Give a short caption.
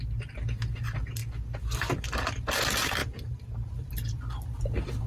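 A person chewing fried cheese curds with the mouth closed: soft, scattered chewing clicks over a steady low hum.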